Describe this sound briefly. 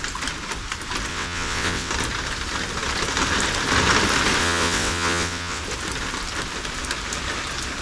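Steady rain falling, with many single drops ticking through the hiss.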